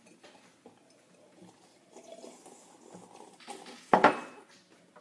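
Drinking mugs being handled: a few faint clinks, then one sharp clunk of a mug against a hard surface about three and a half seconds in.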